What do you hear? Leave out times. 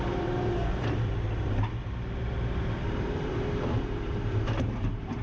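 Takeuchi TB035 mini excavator working, heard from the operator's seat: a steady diesel engine drone under hydraulic tones that shift as the boom and bucket move.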